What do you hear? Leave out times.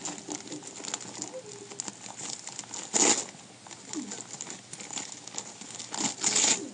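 Christmas wrapping paper crinkling and rustling as a dog noses and mouths a wrapped present.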